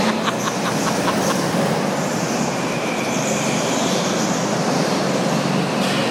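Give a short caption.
Go-karts running laps around an indoor track, a continuous motor din in the enclosed hall with individual karts rising and fading as they pass.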